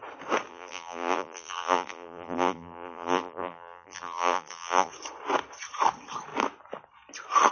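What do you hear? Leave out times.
A frozen buckwheat ice bar dusted with matcha powder being crunched and chewed close to a lapel microphone.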